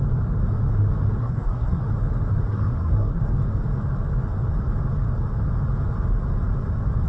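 Steady low rumble of a car driving, road and engine noise heard from inside the car.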